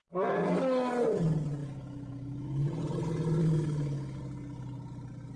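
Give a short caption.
Elephant calls: two short, higher calls.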